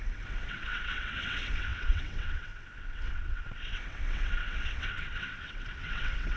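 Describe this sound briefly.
A snowboard slides through powder snow with a continuous rushing hiss, while wind buffets the microphone in uneven low rumbles.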